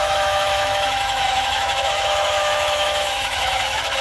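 Radio-controlled dump truck's tipping mechanism raising the loaded bed, its small electric motor whining steadily with a few held tones. The pitch shifts slightly a little before the end.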